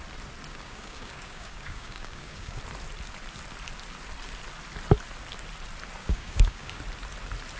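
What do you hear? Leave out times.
Steady rain falling.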